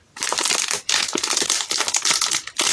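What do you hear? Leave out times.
Plastic snack wrappers crinkling and crackling in three long spells with short pauses between, as a packaged soft cake's wrapper is handled and torn open.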